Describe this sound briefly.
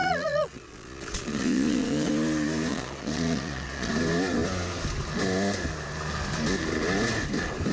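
Yamaha YZ250 two-stroke single-cylinder dirt bike engine under throttle on a trail. The engine revs up and down over and over as the rider rolls on and off the gas.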